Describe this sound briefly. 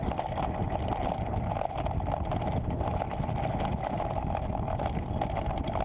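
Mountain bike rolling fast down a loose gravel and dirt track: knobby tyre crunching over stones, with steady rushing noise and frequent small rattles.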